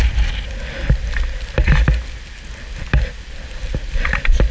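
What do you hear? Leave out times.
A snowboard sliding and scraping over snow, with a low rumble of wind on the microphone and scattered knocks and clatters.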